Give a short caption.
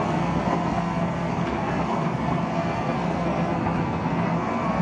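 Caterpillar D8K crawler dozers' diesel engines running steadily under load, towing 463G scrapers through topsoil, with a strong constant engine note.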